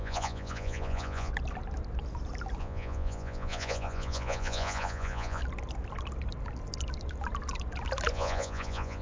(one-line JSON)
{"title": "Saint-Pierre-lès-Elbeuf, France - Eure confluence", "date": "2016-09-19 15:00:00", "description": "The Eure river confluence, going into the Seine river. It's a quiet place, contrary to Elbeuf city.", "latitude": "49.29", "longitude": "1.04", "altitude": "4", "timezone": "Europe/Paris"}